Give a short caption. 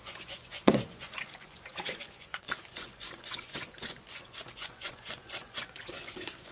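Short scraping strokes and light knocks of a knife peeling and cutting vegetables.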